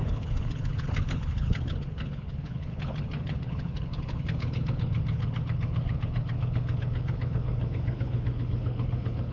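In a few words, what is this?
truck engine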